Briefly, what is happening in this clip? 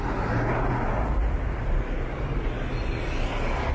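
Slow city street traffic.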